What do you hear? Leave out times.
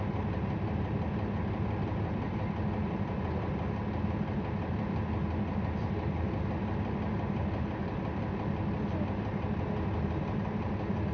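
A 2011 NABI 416.15 transit bus's Cummins ISL9 diesel engine running steadily, heard from inside the bus.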